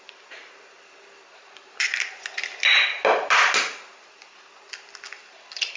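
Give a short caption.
Eggs being cracked open.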